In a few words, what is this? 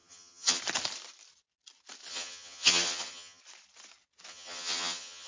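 sound effect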